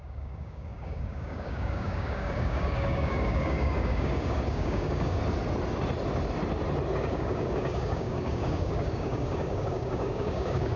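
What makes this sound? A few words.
freight train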